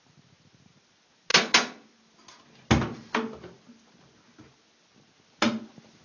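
Sharp clicks and knocks as the porthole door of a paused AEG Lavamat front-loading washing machine is unlatched and swung open: two quick clicks about one and a half seconds in, two more knocks a second later, and one more near the end.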